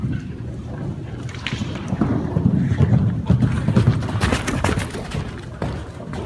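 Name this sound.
horse hooves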